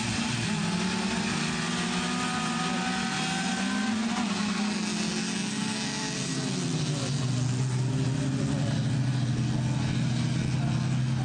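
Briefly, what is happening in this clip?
Several stripped-down old hatchback race cars revving and accelerating together on a dirt track, their engine notes overlapping and rising and falling.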